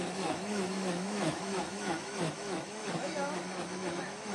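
Large high-power blender motor running steadily under a thick load of green herb mash, its pitch wavering up and down about three times a second as the heavy mix churns.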